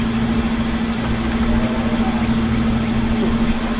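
A motor running steadily nearby, a constant even hum with a low rumble underneath.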